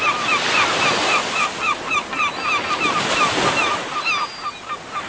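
Surf washing in a steady hiss, with gulls calling in quick, repeated short cries over it that thin out near the end.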